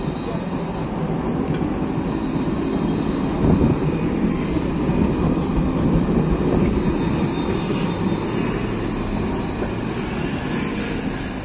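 Alstom Citadis tram moving off from a stop and passing close by: a steady low rumble of wheels and running gear that builds, with a thump about three and a half seconds in, then fades as the tram pulls away.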